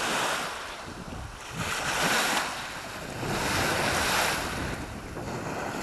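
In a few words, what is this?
waves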